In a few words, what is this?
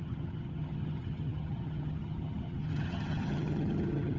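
car engine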